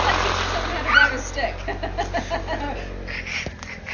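Honda snow bike's engine running as a low, steady hum that stops about three and a half seconds in, with a voice rising over it about a second in and brief vocal sounds after.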